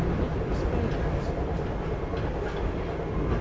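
SEPTA Regional Rail electric commuter railcar running at speed, heard from inside the passenger cabin: a steady low rumble of wheels on track with a few faint clicks.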